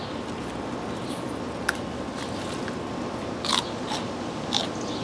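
Crisp crunches of raw sugar snap pea pods being bitten and chewed: one sharp snap about one and a half seconds in, then a few short crunches near the end, over a steady background hiss.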